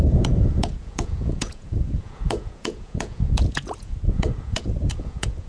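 The butt of a hatchet chipping ice: quick, sharp knocks at about three a second, breaking out a frozen-over ice-fishing hole around a tip-up's line.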